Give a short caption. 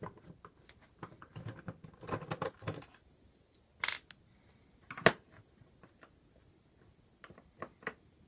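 Irregular clicks, taps and light knocks of a screwdriver and hands working on the bottom of a Roland PR-100 sequencer, taking out the case screws and setting them down on a wooden workbench.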